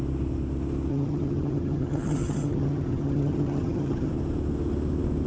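Carburetted motorcycle engine with an aftermarket muffler running steadily at cruising speed, heard from on the bike.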